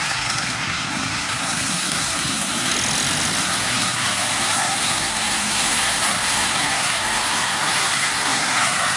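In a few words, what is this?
paramotor engine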